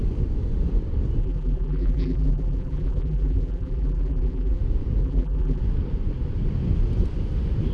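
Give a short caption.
Wind buffeting the microphone of a camera on a moving road bicycle: a steady low rumbling rush.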